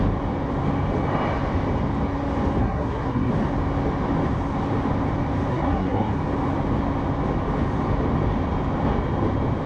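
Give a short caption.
Running noise heard inside a JR East E233-series electric commuter train travelling at speed: a steady rumble of wheels on rail with a constant hum over it.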